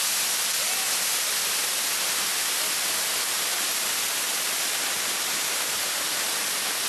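Waterfall pouring over rock into a pool: a steady, even rushing hiss, heavier in the high end than in the low.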